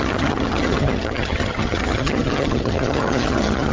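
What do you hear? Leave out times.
Mountain bike riding down rocky singletrack: tyres crunching over dirt and rock.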